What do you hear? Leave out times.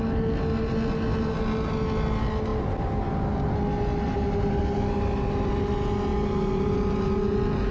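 Benelli TNT600i's inline-four engine running at steady cruising revs under a rushing wind noise.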